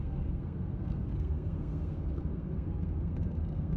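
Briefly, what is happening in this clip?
Car engine and road rumble heard from inside the cabin while driving.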